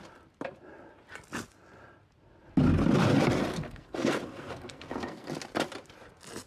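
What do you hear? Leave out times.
A steel shovel scraping and scooping gravel fill out of a dump cart's bed, with the stones rattling and sliding out in three long rushes and sharp clinks between them.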